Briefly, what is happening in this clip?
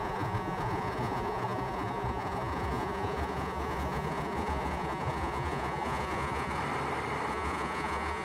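JR Hokkaido 'Super Hokuto' diesel limited express approaching and passing: its diesel engines run under the noise of the wheels on the rails.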